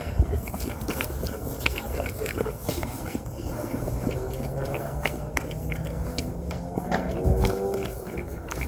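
A dog chewing and gnawing on a plastic water bowl: a run of faint, irregular clicks and crunches.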